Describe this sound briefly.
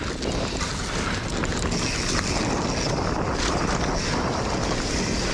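Steady rush of wind on an action camera's microphone, with the tyres crunching over dirt and rocks and the mountain bike rattling and knocking as it descends a rocky downhill trail.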